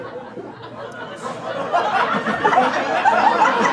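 Audience laughing at a punchline, faint at first and swelling about one and a half seconds in.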